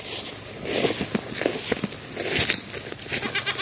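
Goats bleating faintly a few times, the last call near the end wavering, over soft rustling in tall grass.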